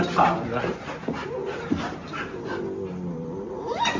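Puppies at play making low, drawn-out vocal sounds.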